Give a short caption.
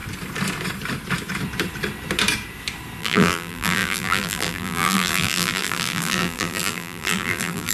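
Light clicks and rattles of small plastic wire-harness connectors being unplugged and handled on a mini hi-fi's circuit boards, with one sharper knock late on.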